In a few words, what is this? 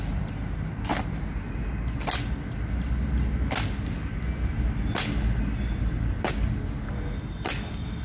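hoe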